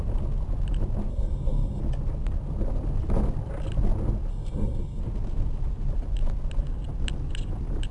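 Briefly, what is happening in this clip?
Dacia Logan driving down a rough unpaved mountain road: a steady low rumble of engine and tyres, with scattered clicks and knocks from gravel and the car jolting over the track.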